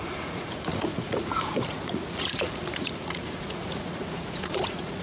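Scattered light clicks, knocks and small splashes as a plastic fish lip grip is handled over the water at a kayak's side, reaching for a fish held there.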